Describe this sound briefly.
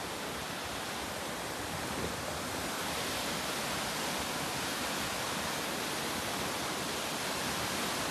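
River waterfall and rapids rushing over rock ledges: a steady, loud wash of whitewater.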